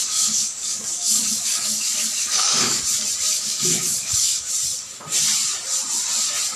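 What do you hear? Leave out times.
Blackboard duster wiped back and forth across a chalkboard, erasing chalk in repeated scraping strokes.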